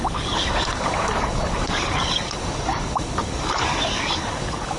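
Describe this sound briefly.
Sea water lapping against a plastic kayak hull in swell, under a low noisy rumble, with a handful of light clicks and a few short rising squeaks scattered through.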